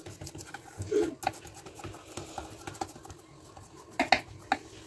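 Fingers patting and pressing a coiled ball of fenugreek paratha dough flat on a floured wooden board: soft patting with a few light, sharp taps, the loudest a quick cluster near the end.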